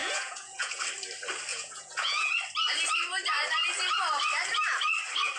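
Water splashing and sloshing in an inflatable kiddie pool. About two seconds in, high-pitched voices take over.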